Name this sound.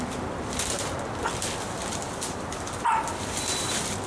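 animal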